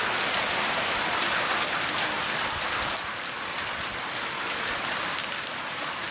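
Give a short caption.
Heavy rain mixed with hail falling steadily on grass and leaves, a dense hiss of countless small impacts.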